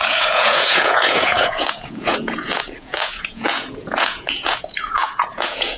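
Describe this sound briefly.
Close-miked eating: wet mouth smacks and crunchy chewing of a soft bun topped with passion fruit pulp and seeds.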